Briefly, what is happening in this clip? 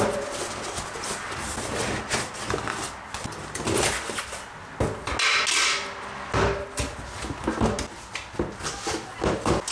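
Fat-bike tire and liner being fitted onto a spoked wheel rim by hand.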